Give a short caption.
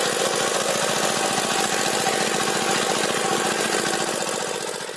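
Small engine of a mini land cultivator (power weeder) running steadily under load, firing in a fast even rhythm as the machine pulls its tines through soil.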